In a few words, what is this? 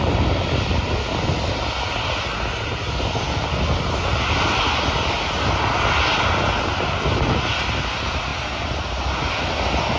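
jet engine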